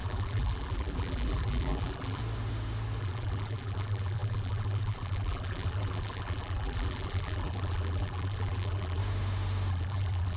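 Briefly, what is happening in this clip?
Cessna 152's four-cylinder Lycoming engine and propeller droning steadily, heard from inside the cockpit during final approach and landing.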